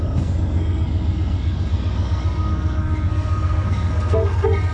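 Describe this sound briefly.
Train passing with a steady low rumble.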